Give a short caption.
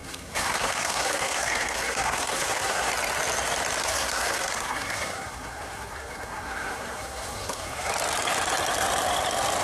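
Electric motor and gearbox of an MN128 RC crawler whining steadily as it drives through mud and water, its rear wheels not turning because the rear differential is broken. The level changes several times.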